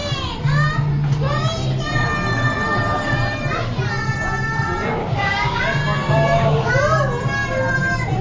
tokyo, akihabara, maid cafe
another recording in the same place - kindergarten brthday continuing - attention to the girls high pitched voices
international city scapes - social ambiences
27 July 2010, 15:06